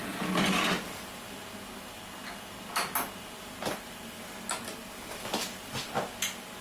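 Technics SL-P777 CD player's disc tray closing about half a second in, followed by a scattering of faint mechanical clicks as the disc is loaded and started.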